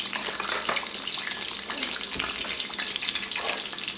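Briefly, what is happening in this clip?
Battered tempura deep-frying in a pot of hot oil.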